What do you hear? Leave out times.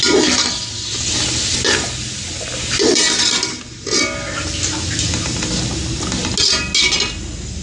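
A metal slotted spoon stirring vegetables in a steel pot, scraping and clinking against the pot at uneven intervals, over a steady sizzle of the vegetables frying in hot oil.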